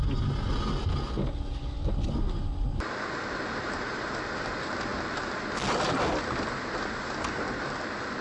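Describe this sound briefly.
Vehicle road noise.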